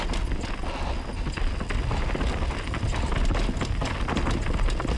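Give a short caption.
Downhill mountain bike running fast down dirt singletrack: steady tyre rumble over the ground, with frequent irregular clatters and knocks from the bike over roots and rocks, and heavy wind rumble on the camera microphone.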